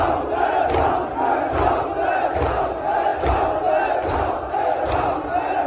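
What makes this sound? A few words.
chest-beating crowd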